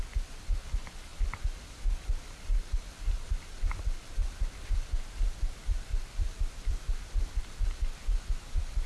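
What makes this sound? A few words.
fishing reel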